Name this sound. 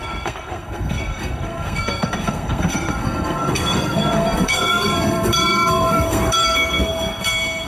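locomotive bell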